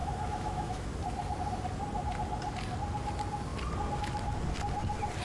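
A bird's rapid trilling call at one steady mid pitch, repeated in runs of about half a second to a second with short gaps, over faint background noise.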